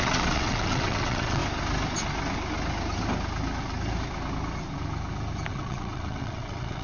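Swaraj 744 XT tractor's three-cylinder diesel engine running steadily, growing gradually quieter as the tractor and trailer move away.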